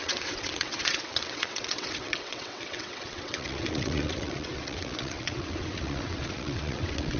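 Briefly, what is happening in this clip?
Heavy rain falling: a steady hiss with many fine drop ticks.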